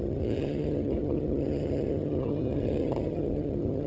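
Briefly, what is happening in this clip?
Boat's motor running steadily as a low, even hum, with a few faint clicks from handling the rod and line.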